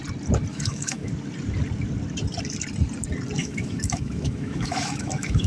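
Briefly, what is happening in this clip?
Sea water lapping and sloshing against the hull of a wooden outrigger boat, with scattered small knocks and splashes.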